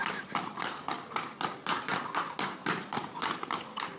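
Horse's hooves striking stone paving as it circles at a brisk gait, a steady clip-clop of about three to four hoofbeats a second.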